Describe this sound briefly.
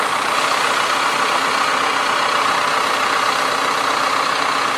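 John Deere 6125R tractor engine running steadily under load while pulling a four-furrow plough through the field.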